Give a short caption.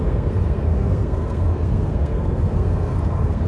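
Car cabin noise while driving: a steady low rumble of engine and tyres.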